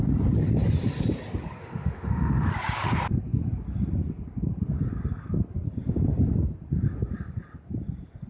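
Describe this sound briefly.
Outdoor roadside noise.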